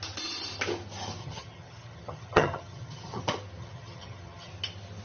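Metal spoon and kitchen containers clinking and knocking on a countertop: a short rattle near the start, a sharp knock about two and a half seconds in, then a few lighter knocks. A steady low hum runs underneath.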